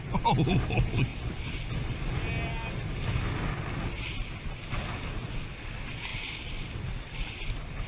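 Wind buffeting the microphone, a steady rumble with a hiss over it, in an open harvested field. A short voice-like call falls in pitch about half a second in and is the loudest thing heard.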